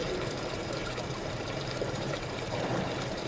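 Engine coolant pouring in a thin, steady stream from an open radiator drain valve into a plastic drain pan, a continuous splashing.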